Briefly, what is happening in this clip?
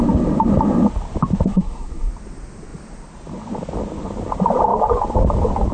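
Muffled underwater rumbling and bubbling picked up by an underwater camera as a spearfisher swims.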